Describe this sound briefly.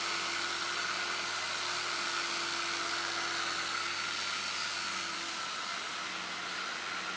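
Handheld electric rotary polisher buffing a trailer's aluminum rail: a steady motor whine over an even rush.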